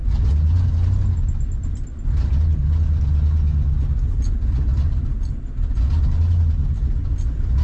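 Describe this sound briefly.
Square-body pickup plow truck's engine heard from inside the cab while driving slowly, a loud low drone that rises and falls unevenly with a few brief dips; the owner says the engine is starving for fuel.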